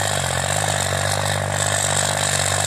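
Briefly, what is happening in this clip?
New Holland 3630 tractor's diesel engine running under load while it pulls a harrow through tilled soil.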